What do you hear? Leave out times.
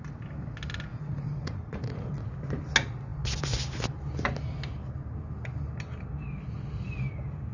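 Small sharp plastic clicks and rustling as fingers handle the wiring connector on a Holley Sniper throttle position sensor.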